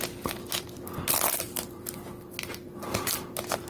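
Foil wrapper of a Magic: The Gathering Zendikar Rising draft booster pack crinkling and being torn open by hand, in irregular crackles with a longer rustle about one and a half seconds in.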